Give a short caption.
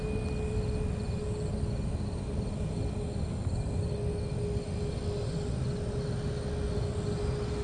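Boeing 737 MAX's CFM LEAP-1B turbofan engines running at taxi power as the jet taxis close by.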